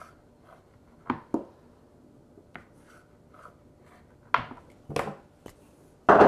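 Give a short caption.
Chef's knife cutting a sheet of cheese-filled puff pastry into strips, the blade tapping and knocking on the chopping board in short, irregular strokes.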